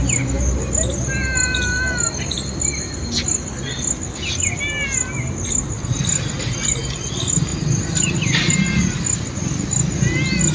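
An insect chirring in steady high-pitched pulses, about three a second, over a low rumble. A bird gives short warbled calls three times: about a second in, near the middle, and near the end.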